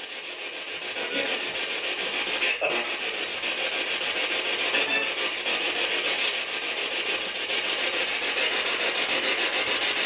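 Steady hiss of radio static from a spirit box sweeping through stations, played through an external speaker, with a couple of brief breaks in the noise.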